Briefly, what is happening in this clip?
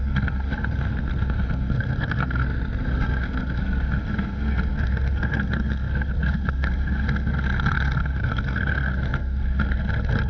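A race car's engine running hard, heard from inside the cockpit: a dense, steady drone with rattle and wind noise.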